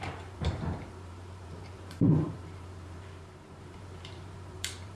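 Small clicks and knocks of hands and needle-nose pliers working at the plastic CO2 valve assembly of a SodaStream Source, with one dull thump about two seconds in and a sharp click near the end.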